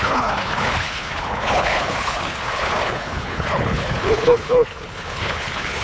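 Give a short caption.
Water rushing and splashing down a water slide, with wind buffeting the microphone.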